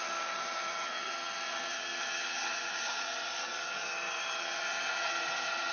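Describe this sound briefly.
Electric hair clippers running with a steady buzz as they are run over a child's head, shaving the hair short.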